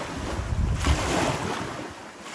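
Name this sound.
waves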